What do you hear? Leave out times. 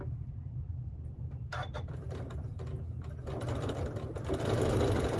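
Janome MC9400 sewing machine stitching a quarter-inch seam through pinned quilting cotton in stop-start runs.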